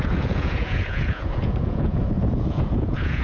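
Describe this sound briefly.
Downhill longboard wheels rumbling at speed on rough asphalt, with wind rushing over the microphone.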